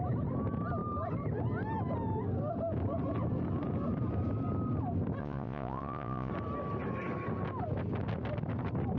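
Riders on the Slinky Dog Dash roller coaster whooping and screaming in several long held cries, over a steady rush of wind on the microphone and the rumble of the coaster train on its track.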